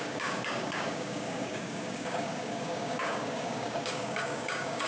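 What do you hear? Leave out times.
Butane blowtorch hissing while metal tongs clack and scrape against a stainless steel tray, tossing chopped beef, with meat sizzling under the flame.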